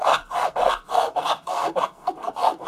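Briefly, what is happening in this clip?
Wooden stylus scratching the black coating off a scratch-art page in rapid, continuous back-and-forth strokes.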